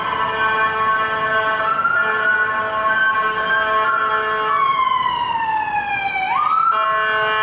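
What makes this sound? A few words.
siren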